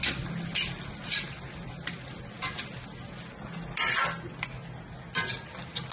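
Wooden spatula stirring a thick tomato-and-meat sauce in a stainless steel pan, scraping and knocking against the pan's sides and bottom in irregular strokes. The loudest knocks come about three and a half seconds in and near the end.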